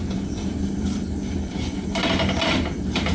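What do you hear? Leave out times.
Kitchen clatter over a low steady hum.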